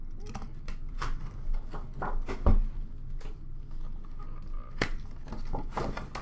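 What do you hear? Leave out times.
Cardboard scraping and rubbing as a tight-fitting wooden inner box is worked against its cardboard outer box, with scattered taps and a few louder knocks of hands and box.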